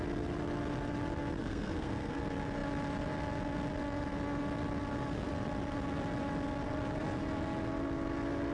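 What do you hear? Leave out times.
Sportbike engine pulling hard in sixth gear at high speed, its note climbing slowly and steadily as the bike accelerates, with wind noise rumbling on the microphone.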